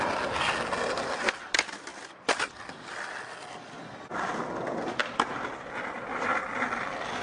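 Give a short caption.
Skateboard wheels rolling over concrete and paving stones, broken by sharp pops and landing slaps of the board as tricks are done, a dozen or so hits in all.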